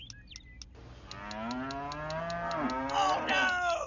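A cow mooing: one long, drawn-out moo that starts about a second in and fades out near the end, over a quick, steady ticking.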